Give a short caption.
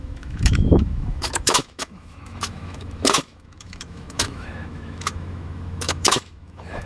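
Wooden framing studs and plates knocking and clacking as they are handled and set down, about a dozen sharp separate hits.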